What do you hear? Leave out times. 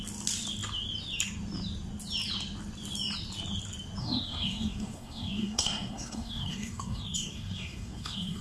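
A metal spoon clinking and scraping on a plate as the last rice is gathered, in scattered sharp clinks.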